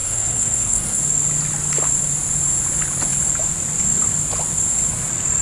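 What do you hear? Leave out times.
Steady, high-pitched chorus of insects over open rice fields, unchanging throughout.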